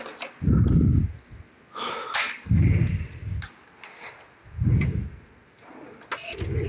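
Cordless electric ratchet run in short bursts, four times, each under a second, turning a bolt loose, with sharp clicks and knocks of the tool and socket between the bursts.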